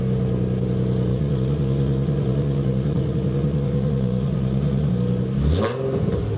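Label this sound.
car engine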